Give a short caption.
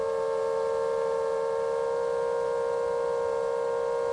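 Five-inch FPV quadcopter with T-Motor F60 Pro II 2207 2500Kv brushless motors and three-blade props, whining steadily in cruise.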